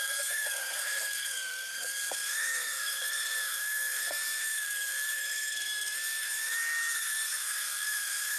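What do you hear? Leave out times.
Electric random orbital sander running with a steady high whine while doing the final 240-grit sand on a white mahogany fence post.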